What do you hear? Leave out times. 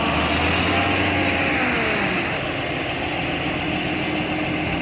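John Deere tractor's diesel engine running hard under load while stuck in deep mud, pulling a cultivator.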